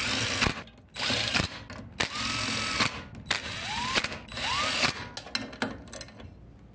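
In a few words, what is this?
power drill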